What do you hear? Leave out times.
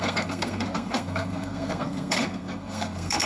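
Hydraulic rock breaker on a Hidromek backhoe loader's rear arm hammering rock in rapid blows, in bursts, with the machine's diesel engine running throughout.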